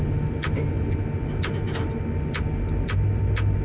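Steady low hum of a tower crane cab with its machinery running, crossed by sharp short ticks about once a second.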